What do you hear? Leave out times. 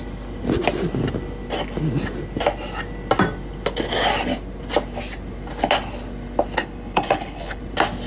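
A plastic spoon scraping and tapping in a fine strainer as oat milk is worked through it, a steady string of short clicks and scrapes.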